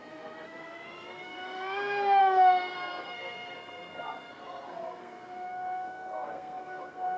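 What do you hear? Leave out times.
Electric RC plane in flight: a 2400kv brushless outrunner motor spinning a 6x4 pusher propeller, heard as a steady, faint high-pitched whine.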